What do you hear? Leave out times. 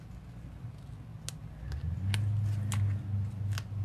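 Scattered light clicks and taps of paper die-cuts and card stock being handled and pressed into place on a card panel.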